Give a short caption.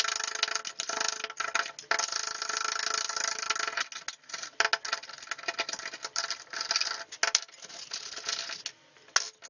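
Screwdriver tip scraping a white crusty deposit out of the inside corners of a bare metal lamp housing. It makes a gritty metal-on-metal scratching with rapid clicks, over a faint steady ring from the metal, in long runs with brief pauses.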